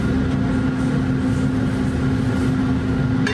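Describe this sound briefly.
Kitchen range-hood exhaust fan running with a loud, steady hum.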